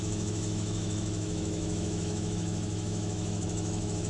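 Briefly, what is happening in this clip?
Gyrocopter engine and propeller running steadily in flight, one even drone that holds its pitch, over a steady rush of air.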